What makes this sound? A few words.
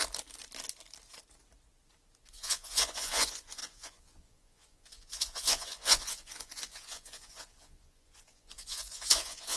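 card pack wrapper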